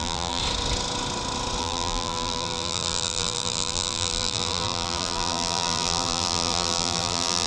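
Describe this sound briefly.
Hovercraft's engine and air propeller running steadily under way, heard on board.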